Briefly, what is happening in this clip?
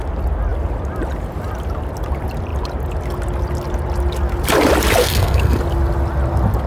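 Shallow river water running over rocks.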